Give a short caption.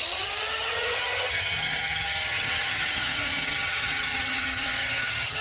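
DeWalt angle grinder with a diamond tile-cutting blade running free, with no load.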